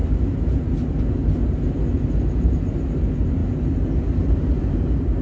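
Steady low rumble of a car's engine and tyres on the road, heard from inside the cabin.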